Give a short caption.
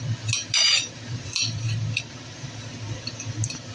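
Kitchen knife cutting carrot sticks on a plate: irregular sharp clicks as the blade strikes the plate.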